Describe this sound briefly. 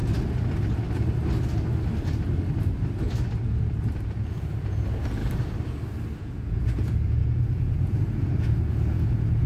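City bus engine and road rumble heard from inside the cabin while the bus is moving, a steady low drone.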